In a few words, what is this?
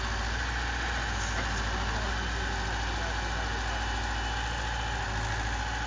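excavator engine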